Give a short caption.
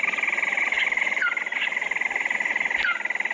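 Night-time rice-paddy chorus of insects and frogs, with a steady high buzz.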